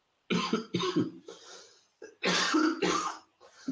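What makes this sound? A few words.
cough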